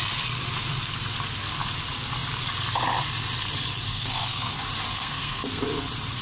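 Sliced onions sizzling steadily in hot ghee in a metal wok, stirred with a metal spoon that scrapes the pan, with a brief click near the end.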